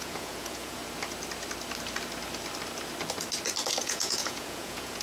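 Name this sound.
finger tapping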